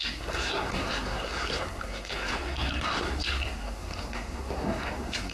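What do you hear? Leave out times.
Close-up mouth sounds of a man eating black bean noodles: chewing, wet smacks and slurps of noodles drawn in from a fork, a steady run of short clicks.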